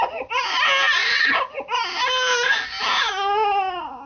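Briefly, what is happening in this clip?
Young infant crying.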